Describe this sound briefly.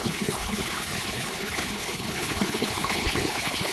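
Small waterfall.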